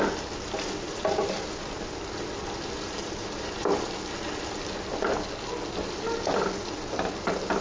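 A wooden spatula stirring thick egg masala gravy in a frying pan over the heat, with a steady sizzle from the pan and irregular scrapes and soft knocks of the spatula against the pan, the sharpest knock about three and a half seconds in.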